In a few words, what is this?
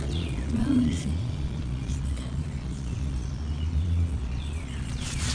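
bird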